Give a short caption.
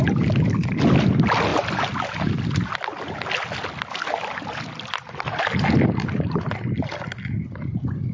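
Shallow seawater sloshing and splashing, with wind buffeting the microphone.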